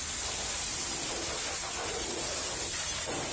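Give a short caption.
Steady, loud hiss of a pressure-washer water jet spraying a truck cab.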